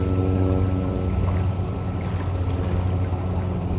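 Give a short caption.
Low, steady engine rumble of a boat on the river.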